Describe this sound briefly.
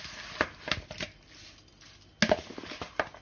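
Metal utensil stirring seasoned raw pork pieces in a plastic bowl: soft wet squelching broken by several sharp clicks as the utensil knocks against the bowl.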